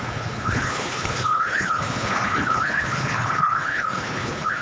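Storm wind blowing hard, a steady rushing noise, with a high whistling tone running through it that swoops upward about once a second.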